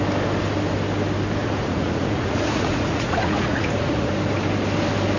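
Water of a shallow, muddy stream moving steadily, over a steady low hum, with a few faint clicks about two to three seconds in.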